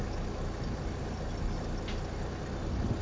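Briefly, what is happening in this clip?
Safari vehicle driving on a dirt track, heard from inside the cabin: a steady low rumble of engine and road noise, with a few brief clicks and rattles.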